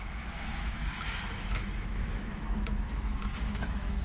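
Footsteps and a few sharp clicks and crunches as someone walks over a debris-strewn floor, over a steady low rumble.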